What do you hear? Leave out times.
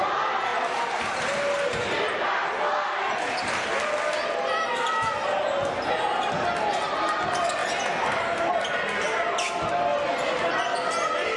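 Basketball bouncing on a hardwood gym floor as a player dribbles, under the steady din of a packed crowd's many overlapping voices echoing in the gym.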